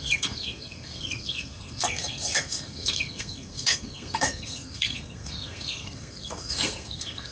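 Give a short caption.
Chickens clucking and chirping.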